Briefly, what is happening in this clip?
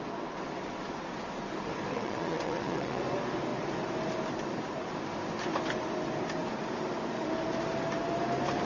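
Interior running noise of a 2004 MCI D4500CL coach with a Caterpillar C13 diesel and Allison automatic transmission, under way: a steady rumble and road noise with a drivetrain whine that climbs slowly in pitch as the coach gathers speed.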